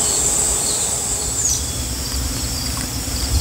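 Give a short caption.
Summer insects buzzing in a steady high drone.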